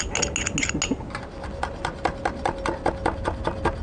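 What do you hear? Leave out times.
A spoon clinking and scraping inside a small glass jar as minced garlic is spooned out, a rapid run of sharp ringing ticks.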